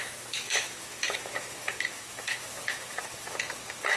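Irregular light metallic clicks and taps, about a dozen, as parts of a Remington Versamax semi-automatic shotgun are handled and fitted back into the receiver during reassembly.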